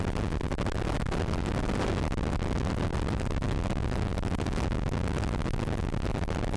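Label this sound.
electric motor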